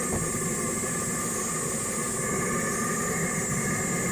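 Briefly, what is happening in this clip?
1949 Bolinder-Munktell BM20 tractor engine running steadily under a strong hiss.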